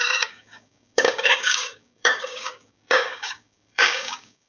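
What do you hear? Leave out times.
A spoon scraping and stirring garlic paste into oil in a nonstick frying pan. It starts as a run of short strokes.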